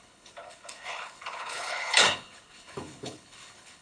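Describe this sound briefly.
Handling sounds.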